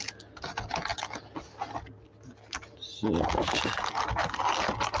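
Foil trading-card packs crinkling and clicking against each other and the cardboard as they are pulled out of a Panini Prizm hobby box, growing denser and louder about three seconds in.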